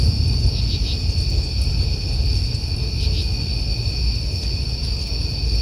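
Night chorus of crickets and other insects: a steady high-pitched trill with a fainter, lower band beneath it, over a steady low rumble.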